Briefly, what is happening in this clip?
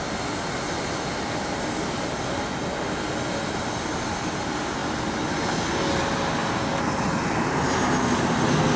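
Twin rear-mounted turbofan engines of a Bombardier Challenger business jet landing: a steady jet rush that grows louder as it touches down and passes.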